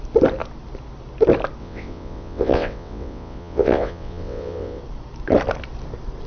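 A person gulping down a glass of beer without stopping: five loud swallows, about a second apart.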